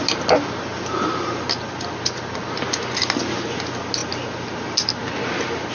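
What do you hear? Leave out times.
Scattered small metallic clicks and ticks of a precision screwdriver working at the pocket-clip screws of a folding knife, the bit tapping and seating in the screw heads as the knife is handled.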